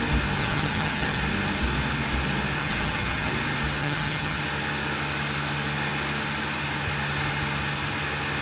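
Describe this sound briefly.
Restored electric centrifugal water pump running dry, its motor giving a steady hum with a high whine as the impeller blows air out of the outlet.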